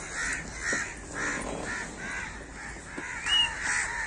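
Birds calling in the open fields: a quick, regular series of short calls, about two to three a second, then a short rising whistle near the end.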